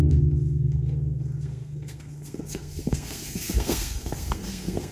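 The deep boom of a large barrel drum, just struck with a stick, rings on and fades away over about two seconds. After that come faint scattered steps and small knocks on stone paving.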